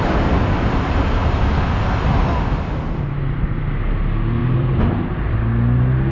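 A dense rushing noise, then, about three seconds in, a car engine running and slowly rising in pitch as the car drives along.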